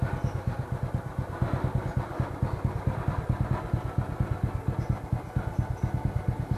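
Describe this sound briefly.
Suzuki Smash's single-cylinder four-stroke engine idling steadily through an aftermarket Exos R5i exhaust, a low, even exhaust putter; the owner calls it a silent pipe.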